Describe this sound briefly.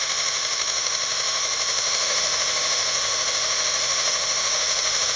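Home-movie film projector running steadily, its motor and film mechanism making a constant mechanical whirr and rattle.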